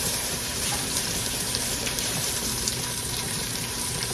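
Chopped bell peppers and onions sizzling steadily in an enameled Dutch oven on the stove, with a fine, even crackle.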